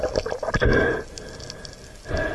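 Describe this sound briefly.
Muffled underwater sound through an action camera's housing: irregular knocks and water movement while a speared fish is handled on the spear shaft.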